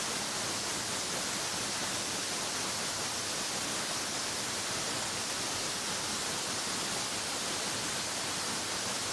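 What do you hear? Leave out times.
Dzhur-Dzhur waterfall on the Ulu-Uzen river: water pouring down a rock face onto boulders in a steady, hissing rush.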